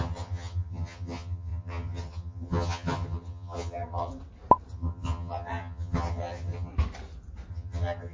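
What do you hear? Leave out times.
A basketball bouncing on a concrete driveway in scattered low thuds.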